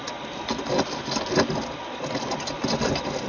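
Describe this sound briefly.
Underwater sound from a camera inside a crab trap.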